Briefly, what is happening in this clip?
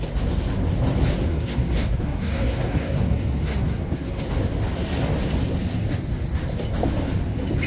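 Freight train's wagons loaded with semi-trailers rolling past: a steady rumble of steel wheels on rail, with repeated clacks as the wheels cross rail joints.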